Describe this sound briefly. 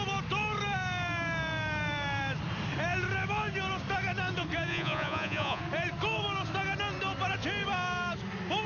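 Spanish-language TV football commentator's goal call.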